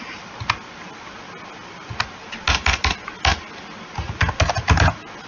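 Computer keyboard keystrokes in short bursts: a few single clicks, then a quick run of keys about three seconds in and another run near the end.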